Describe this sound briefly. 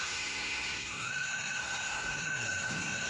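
Handheld rotary tool with a small cutting disc cutting into a coconut shell.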